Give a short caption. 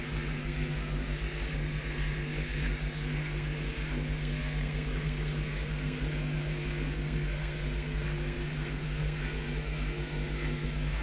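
Steady electrical hum and hiss from a nest webcam's audio feed, with faint scattered clicks.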